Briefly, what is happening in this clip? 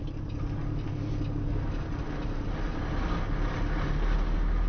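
Tanker semi-truck's diesel engine running with road noise inside the cab while driving, the engine note rising and falling several times as the truck speeds up and slows. A few sharp knocks and rattles sound through the cab.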